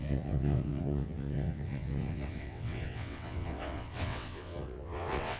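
Engine and road noise of an off-road vehicle heard from inside its cabin as it drives over a rough, muddy forest track: a steady low rumble, with a noisier stretch in the last couple of seconds.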